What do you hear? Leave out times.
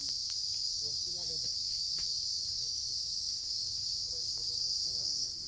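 Loud, steady, high-pitched insect chorus that runs without a break, with a few sharp clicks and scrapes of a metal spatula on a frying pan.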